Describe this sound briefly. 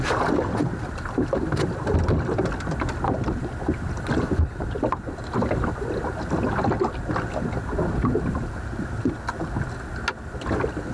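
Water slapping and knocking irregularly against the hull of a small fishing boat as it rocks on the sea, with wind buffeting the microphone.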